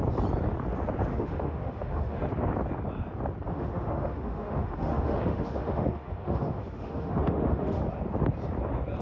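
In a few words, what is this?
bell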